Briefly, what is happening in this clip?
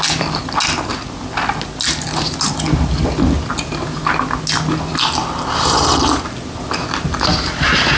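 Close-up eating sounds of spicy mixed noodles (bibim-guksu): chewing, with several longer slurps, and sharp clicks of metal chopsticks against the bowl.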